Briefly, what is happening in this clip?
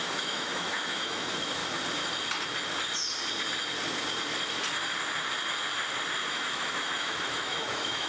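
Glass bottle factory conveyor lines running: a loud, steady machinery din with constant high whining tones, and glass beer bottles clinking and rattling against one another as they are carried along.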